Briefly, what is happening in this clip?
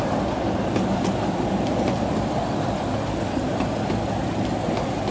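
Miniature railway train departing.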